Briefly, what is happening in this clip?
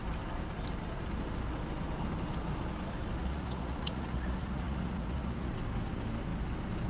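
Steady road-traffic rumble.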